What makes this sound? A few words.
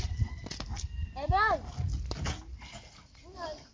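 glasses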